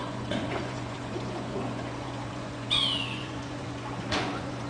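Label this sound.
calls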